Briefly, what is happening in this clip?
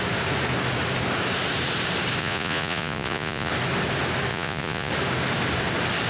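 Banks of large wall-mounted fans running at full speed: a loud, steady rush of air over a low hum.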